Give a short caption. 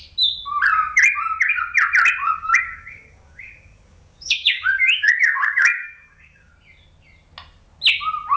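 Male white-rumped shama singing loud bursts of varied, quick whistled phrases with short pauses between them.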